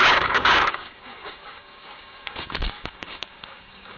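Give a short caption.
Traxxas Rustler VXL RC truck's brushless motor whining up in pitch again and again as it accelerates, over loud rattling, tyre and wind noise picked up by a small camera mounted on the truck's shell.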